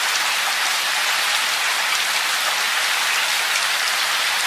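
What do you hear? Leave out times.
Steady rain falling in a forest: a continuous, even hiss with a few individual drops ticking out of it now and then.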